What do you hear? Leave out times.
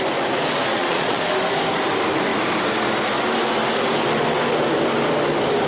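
A pack of dirt-track stock cars racing around the oval, their engines running together in a loud, steady drone.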